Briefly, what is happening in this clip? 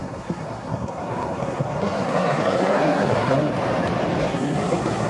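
Fire engine driving past close by.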